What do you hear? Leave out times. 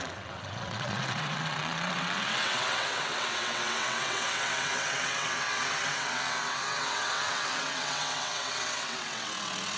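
Mud truck's engine running hard at high revs while churning through a mud pit, its pitch rising and falling with the throttle.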